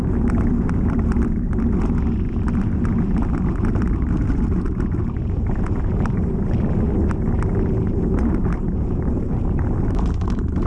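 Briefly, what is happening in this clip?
Mountain bike on a fast descent over rough ground: a steady rumble of wind on the camera microphone and tyres on the trail.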